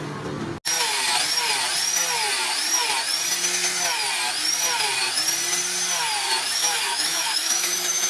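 Electric angle grinder with a sanding disc running against a wooden knife handle. It starts about half a second in, and its whine keeps dipping and recovering in pitch as the disc is pressed into the wood and eased off.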